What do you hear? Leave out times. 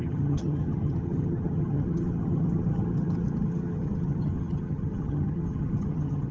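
Steady low engine rumble heard from inside a moving vehicle, with a constant hum and a few faint clicks.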